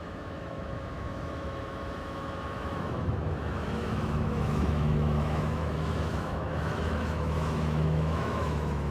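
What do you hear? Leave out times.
Bobcat S220 skid-steer loader's diesel engine running as the machine drives over gravel.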